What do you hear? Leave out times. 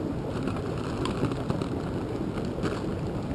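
A clear plastic bag crinkling in someone's hands in a few short bursts, over a steady hiss.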